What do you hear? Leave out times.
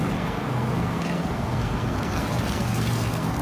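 Pond water sloshing and trickling as a long-handled fish net is dipped in and lifted out, with a low steady hum underneath.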